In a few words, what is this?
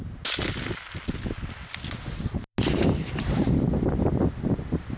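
wind, gunshot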